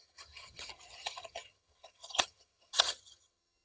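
Plastic bubble wrap crinkling and crackling as it is pulled open and peeled off by hand, with three sharper crackles among the rustle.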